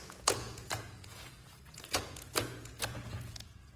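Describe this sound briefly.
Hands kneading and pressing a large, glossy batch of mixed slime, making irregular sharp pops and clicks as air caught in the folds bursts.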